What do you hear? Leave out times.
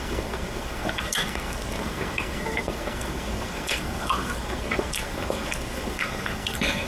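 A person chewing a mouthful of soft-steamed asparagus and rice close to the microphone, with irregular wet mouth clicks and smacks.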